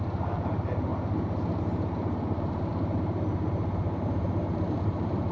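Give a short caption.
Diesel engine of a limited express diesel railcar running steadily under load, a constant low drone heard from inside the passenger car as the train travels.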